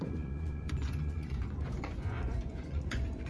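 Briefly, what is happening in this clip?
Sharp metallic clicks and light rattles from a storm door's lever handle and latch being worked, a few scattered clicks over a steady low rumble.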